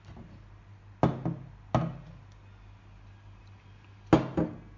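Sharp knocks on a wooden tabletop as slime is handled out of a glass bowl: a quick double knock a little over a second in, a single knock just after, and another quick double knock near the end.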